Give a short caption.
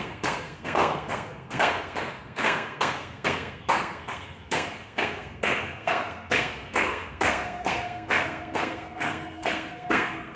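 Sneakered feet landing on a hard floor during jumping jacks and running on the spot.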